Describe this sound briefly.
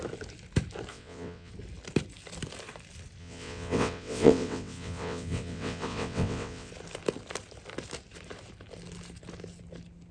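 Hands crushing and crumbling a large block of reformed chalk: a continuous dry crunching and crackling, with frequent sharp snaps as chunks break apart.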